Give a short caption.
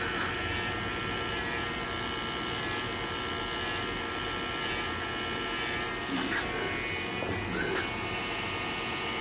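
Barber's electric hair clippers running with a steady buzz while cutting a skin taper, with a few brief light taps along the way.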